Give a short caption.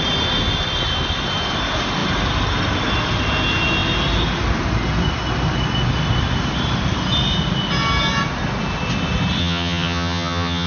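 Dense urban road traffic: cars, motorcycles, auto-rickshaws and buses run with a steady rumble, and vehicle horns honk again and again.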